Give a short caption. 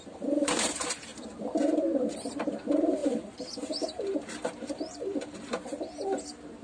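Homing pigeon feeding its squab.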